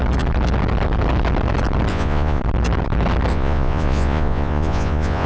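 An open 1929 Ford Model A speedster driving at road speed: its engine running under a steady rush and buffeting of wind on the microphone. The recording is loud enough to distort.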